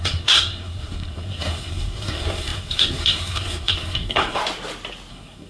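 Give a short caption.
Scattered clicks, knocks and rustling of a hiking backpack being fetched and handled.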